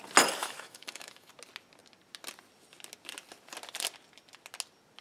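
Small clear plastic parts bags crinkling and rustling as they are handled, in irregular crackles. The loudest crinkle, with a dull thump, comes about half a second in.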